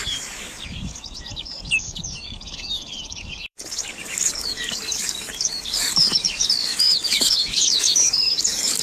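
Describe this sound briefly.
Small songbirds chirping and trilling.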